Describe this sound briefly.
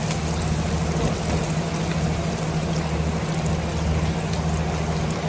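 Twisted glutinous-rice doughnuts deep-frying in hot oil at 180°C: a steady fizzing sizzle of bubbling oil, with a steady low hum underneath.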